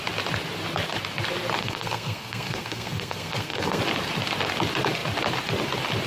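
Light rain: scattered drops tapping irregularly, several a second.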